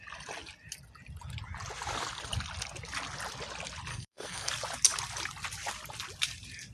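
Shallow water splashing and trickling among rocks and sticks, with scattered sharp ticks and a brief dropout a little before four seconds in.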